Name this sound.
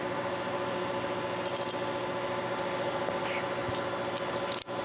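bolts and nuts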